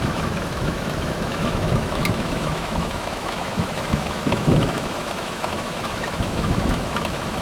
Poznan, Jezyce district, Kochanowskiego - brick drops
recording heavy rain through a narrow slit of ajar window. drops drumming on roof tiles.